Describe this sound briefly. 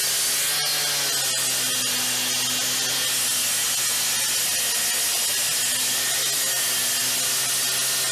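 Handheld cut-off saw with its blade sunk in a concrete paver, cutting a paver in place. It runs steadily under load.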